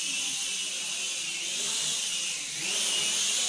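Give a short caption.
Mini quadcopter's motors and propellers whining high and steady.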